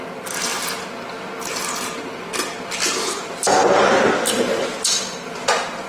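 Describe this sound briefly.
Wine taster slurping air through a mouthful of red wine to aerate it on the palate.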